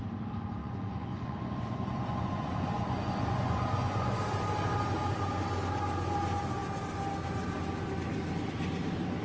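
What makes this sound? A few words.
train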